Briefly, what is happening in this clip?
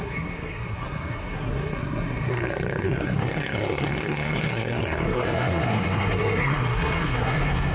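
Steady wind rumble and road noise on a bicycle-mounted action camera riding along a street.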